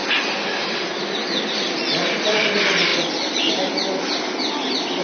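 A bird calling over and over, a quick run of short, high, downward-sliding chirps several times a second, starting about one and a half seconds in, over steady background noise.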